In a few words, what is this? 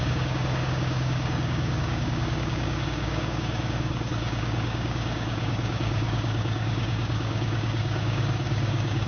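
aircraft engine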